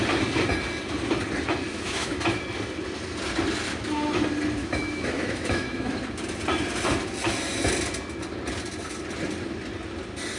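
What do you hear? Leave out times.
Freight train's yellow engineer's box wagons rolling past, their wheels clattering over the rail joints in a steady run of clicks and knocks.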